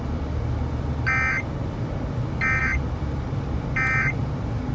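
Emergency Alert System end-of-message data tones from a car radio's speaker: three short, identical buzzing bursts a little over a second apart, which close a broadcast flash flood warning. A low, steady rumble of the car runs underneath.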